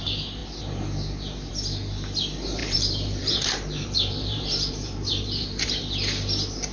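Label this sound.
bird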